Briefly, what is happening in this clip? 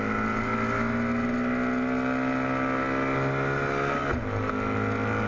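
Onboard sound of a vintage heavyweight production racing motorcycle's engine under power at speed.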